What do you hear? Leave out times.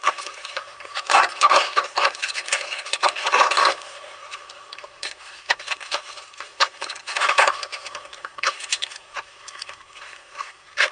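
A furnace's sheet-metal squirrel-cage blower housing being slid back into its cabinet, with irregular metal clinks and scrapes.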